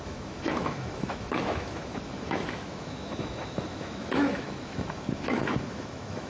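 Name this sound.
tennis ball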